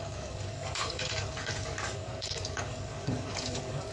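A few light clicks and crinkles as chaat masala is taken up and sprinkled by hand over plastic plates, over a steady low hum.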